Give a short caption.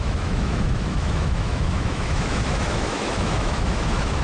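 Sea waves breaking in steady surf and washing up the beach, the hiss of foam swelling and easing as the waves come in. Wind buffets the microphone with a constant low rumble.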